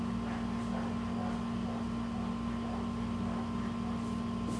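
Steady machine hum with a constant low tone, plus a couple of faint short rasps near the end.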